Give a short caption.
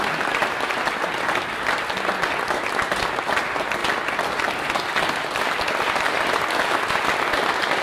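Audience applauding steadily in a church, a dense wash of many hands clapping with no let-up.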